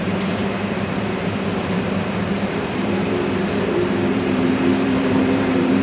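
Steady ambient drone played over the stage loudspeakers: an even hiss with low held tones underneath. Further tones enter about three seconds in, and it slowly grows louder.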